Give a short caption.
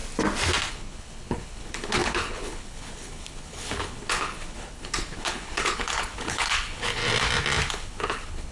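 Irregular small clicks, taps and scrapes of a screwdriver and fingers working at the rim of a motorcycle helmet, prying out a small microphone and its wire.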